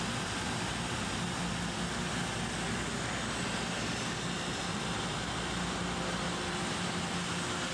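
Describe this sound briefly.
Combine harvester cutting canola: the engine and threshing machinery run steadily.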